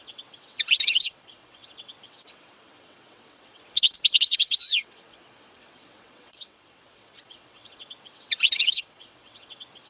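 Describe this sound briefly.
European goldfinch singing: bursts of rapid, high twittering notes.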